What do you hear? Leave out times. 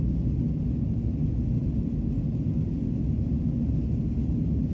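Boeing 737 jet engines and runway rumble heard from the cabin over the wing during the takeoff roll: a loud, steady, deep rumble.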